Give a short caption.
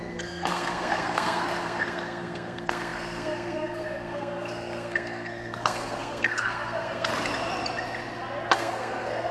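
Badminton rackets striking a shuttlecock during a doubles rally: sharp clicks at irregular intervals, echoing in a large hall, with players' voices and a steady electrical hum underneath.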